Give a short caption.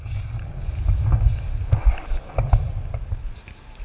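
Skateboard wheels rolling over pavement with a steady rumble.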